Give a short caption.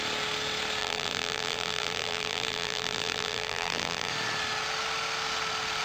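Corded electric drill spinning lengths of nylon line as a makeshift grass trimmer, running steadily through the grass: a steady motor whine over a hiss.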